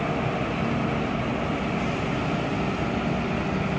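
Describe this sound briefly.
Volvo crawler excavator with a telescopic clamshell dipper arm running steadily, its diesel engine and hydraulics working as the telescoping arm hoists the bucket up out of the pit.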